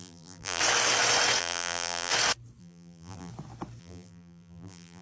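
Electric hand mixer's whisk beaters running steadily for about two seconds, with a faint motor whine, starting and stopping abruptly, as milk is beaten into the egg mixture. A few faint knocks follow.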